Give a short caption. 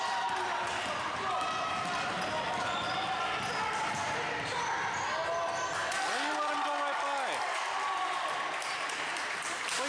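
A basketball bouncing on a hardwood gym floor during a youth game, with players, coaches and spectators calling out over it, echoing through the gymnasium.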